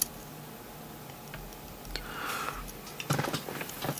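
Hook pick and tension wrench working the pin stack of a Schlage Everest lock cylinder: faint, scattered metallic clicks and scrapes, with a louder cluster of clicks about three seconds in.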